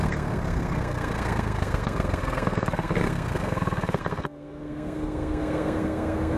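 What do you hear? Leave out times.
KTM RC sport motorcycle engine running under way, with heavy wind and road noise.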